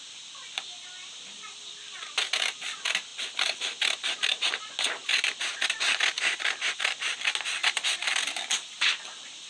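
Scissors cutting through a sheet of paper in a quick run of short snips, several a second, starting about two seconds in and stopping just before the end.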